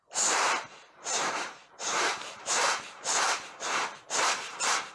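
A man imitating a steam train's chuffing with his mouth: voiceless 'cha-fa' puffs of breath blown through a hand cupped at the lips. There are about ten chuffs, coming faster as they go.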